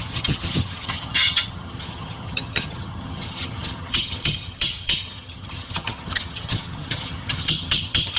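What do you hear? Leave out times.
Stone and weak, crumbling mortar being broken and worked loose from a wall by hand.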